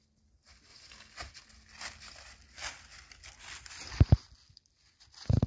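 Bare feet crunching and rustling through dry fallen leaves, in a string of short crackles, with two louder dull thumps in the second half.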